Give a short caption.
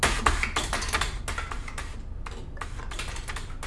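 Aluminium tube-closing machine at work, with rapid mechanical clicks and clacks as tubes are handled and clamped.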